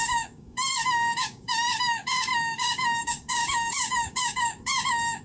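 A puppy whining: a quick string of about a dozen short, high-pitched whines that bend up and down in pitch, stopping shortly before the end.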